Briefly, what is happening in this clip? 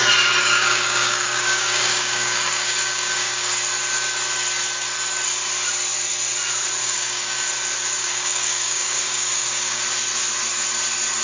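Band saw running steadily and ripping wood.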